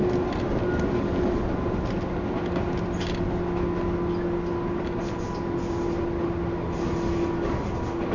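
Tobu 10000-series electric train heard from inside a motor car, running at a steady speed: a steady hum at one pitch from the traction motors and gearing over the rumble of wheels on rail.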